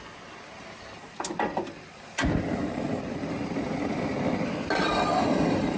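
Gas grill side burner being lit: the knob clicks as it is turned, the igniter clicks, and about two and a half seconds in the gas catches with a sharp pop, followed by the steady sound of the burning flame. Near five seconds a metal pot is set on the burner grate with a clank, and the burner keeps running under it.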